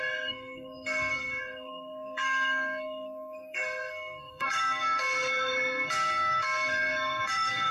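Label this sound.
church bell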